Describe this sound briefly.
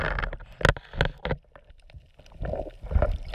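Muffled underwater sound around a submerged camera: water sloshing and gurgling, with frequent knocks and bumps against the housing.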